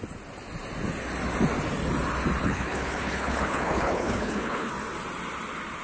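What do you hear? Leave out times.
A car driving past.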